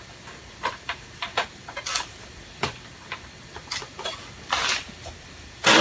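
Scattered light clicks and taps of hands working around a benchtop CNC mill. About five and a half seconds in comes a loud metal clank that rings briefly as the mill on its stand is taken hold of.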